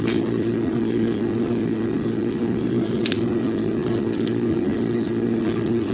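Steady low hum of shop room tone, made of a few steady pitches, with a few faint light clicks scattered through it, one a little clearer about three seconds in.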